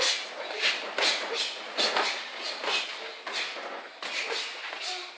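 Boxing gloves landing and feet shuffling on the ring canvas during sparring: a steady run of soft thuds and scuffs, about two or three a second.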